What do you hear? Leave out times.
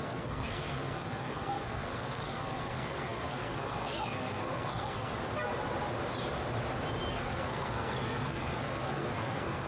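Steady high-pitched drone of insects, a cicada-like chorus, over a faint low rumble.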